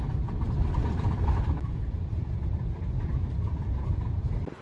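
Inside a moving bus: steady low engine and road rumble. It cuts off abruptly just before the end.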